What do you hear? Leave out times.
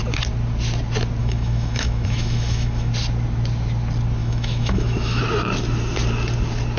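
An air conditioner runs with a steady low hum, under faint rustling and clicks as trading cards and foil pack wrappers are handled.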